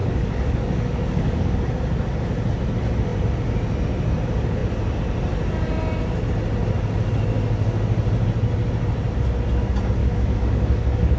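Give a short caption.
Boat engine running steadily on the river, a continuous low rumble with a steady hum, with a few faint clicks.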